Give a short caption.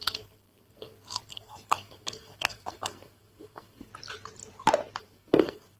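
Close-miked chewing and biting of fried chicken.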